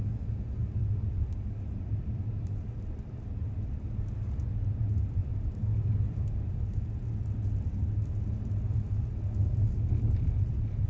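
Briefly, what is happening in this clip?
Steady low rumble of a car on the move, road and engine noise heard from inside the cabin.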